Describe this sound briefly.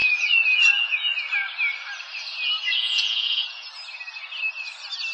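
A dense chorus of small birds chirping and twittering, many quick, falling chirps overlapping without pause.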